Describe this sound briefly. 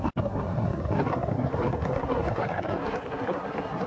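Heavy wind buffeting the microphone aboard a moving boat, a loud, even rush mixed with the sound of the hull through the water.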